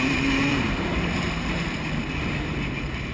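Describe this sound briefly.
Yamaha Banshee quad's two-stroke twin engine running under hard riding, its pitch rising and falling again and again as the throttle is worked.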